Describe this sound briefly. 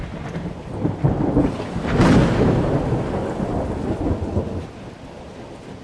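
Thunderstorm.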